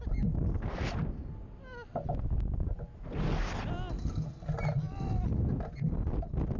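Wind buffeting the microphone of a camera on a tumbling slingshot ride, a constant heavy rumble, with the riders shrieking and laughing over it; the loudest, highest shriek comes about three seconds in.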